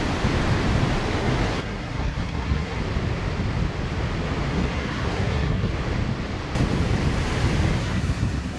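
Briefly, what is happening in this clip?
Nevada Fall and the Merced River's whitewater giving a steady, loud roar of rushing water.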